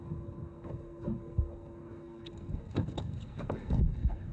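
Knocks and thumps on a small fishing boat, several in the second half with the loudest about four seconds in, over a low rumble. A faint steady hum stops a little past halfway.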